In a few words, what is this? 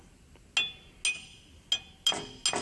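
hammer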